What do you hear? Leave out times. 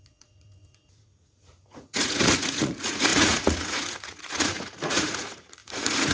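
Thin plastic bag crinkling and rustling in bursts as a pressure cooker is pulled out of it.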